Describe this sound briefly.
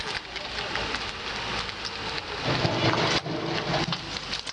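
Footsteps crunching over broken glass and brick rubble, with irregular clicks and scrapes, and people talking in the background.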